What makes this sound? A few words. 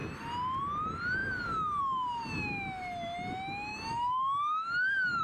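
ambulance siren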